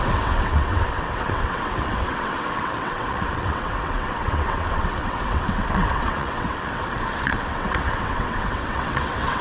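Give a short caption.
Steady rush of whitewater rapids, with a heavy low rumble of wind and water buffeting the microphone.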